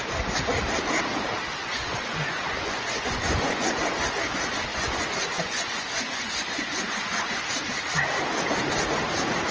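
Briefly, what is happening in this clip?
Folding hand saw cutting through a log, steady back-and-forth rasping strokes of the blade in the wood.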